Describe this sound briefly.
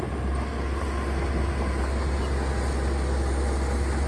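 Heavy diesel earthmoving machinery running steadily with a deep rumble.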